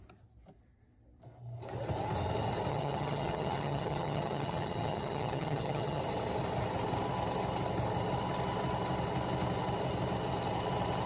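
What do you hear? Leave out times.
Electric domestic sewing machine stitching a trim onto stretch shorts fabric.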